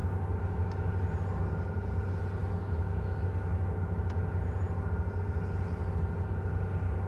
near Allrath, Germany - Windgenerator, sound at the door into the tower
Wind generators are a green face of energy production in this area otherwise dominated by huge opencast brown coal mines and associated power stations. All are owned by the company RWE AG, one of the big five European energy companies. Each wind generator has different sound.